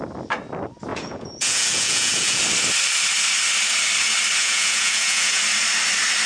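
A few knocks and clanks, then about one and a half seconds in a sudden loud, steady hiss of steam blowing out low beside a steam locomotive's driving wheels, as from its open cylinder drain cocks.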